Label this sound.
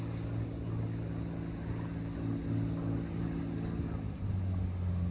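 boat engine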